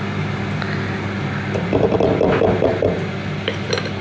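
A metal spoon knocking against a ceramic bowl of marinade: about eight quick knocks in a little over a second, near the middle, over a steady low hum.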